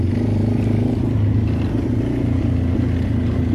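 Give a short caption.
ATV engine running under load while riding a rough dirt trail, its note rising and falling with the throttle.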